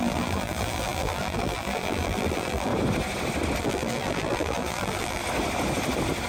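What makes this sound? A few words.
tractor engine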